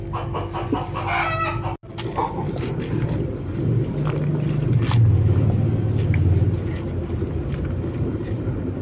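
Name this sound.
chicken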